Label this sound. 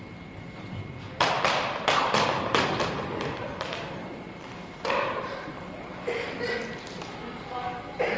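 thumps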